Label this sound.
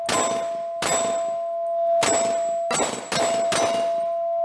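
pistol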